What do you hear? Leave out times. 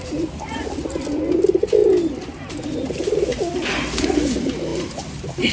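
Domestic pigeons cooing.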